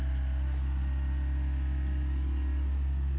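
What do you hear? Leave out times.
Heavy equipment's diesel engine running steadily at a constant speed.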